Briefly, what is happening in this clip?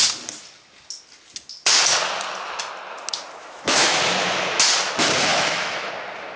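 Suppressed Ruger Mark II Target .22 LR pistol firing single shots.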